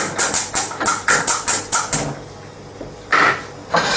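Gas stove burner's spark igniter clicking rapidly, about four clicks a second, for around two seconds as the burner is lit. Near the end a frying pan clanks twice against the burner grate, the second with a brief metallic ring.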